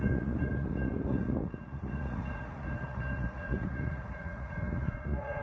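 Railroad grade-crossing warning bell starts ringing a moment in as the crossing signals activate, a steady high ringing over a low rumble. Near the end a lower chord joins in, the horn of the approaching train.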